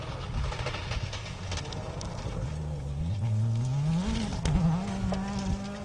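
Rally car engine revving hard on a gravel stage, over a rushing hiss. Its note climbs, dips briefly at a gear change about four seconds in, then holds a steady high pitch.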